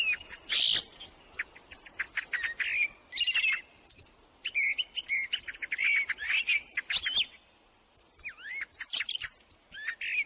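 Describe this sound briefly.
Male Eurasian blackbird singing: repeated phrases of warbled lower notes mixed with high, thin twittering notes, with short pauses between phrases.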